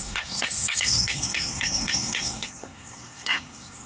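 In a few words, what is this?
insects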